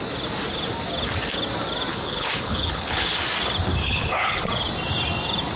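Insects chirping in a steady pulsing trill, with scattered clicks and knocks.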